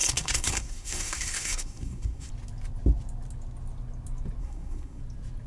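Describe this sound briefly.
A deck of tarot cards being shuffled by hand.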